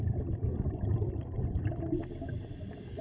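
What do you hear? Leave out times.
Scuba breathing heard underwater.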